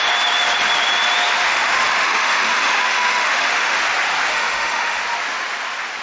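Concert audience applauding after a live performance, fading out gradually.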